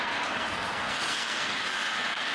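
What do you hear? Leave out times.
Ice hockey play on an indoor rink: a steady hiss of skates on the ice, with sharp clacks of sticks, puck and boards.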